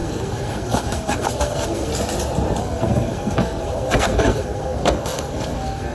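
Handling noise: a scattering of light clicks and knocks as gloved hands pick up and position an angle grinder, over a faint low rumble.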